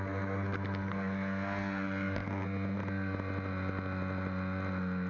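RCMAX 70cc two-stroke petrol engine in a Losi 5IVE-T large-scale RC truck idling at a steady pitch, heard close up from a camera mounted on the chassis.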